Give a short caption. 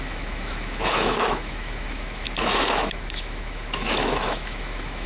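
Snow shovel scraping and pushing through snow on a driveway in about six separate strokes.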